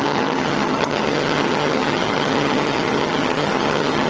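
2002 Chevrolet Express van's 5.7-litre Vortec V8 idling, a steady even running noise heard in front of the grille.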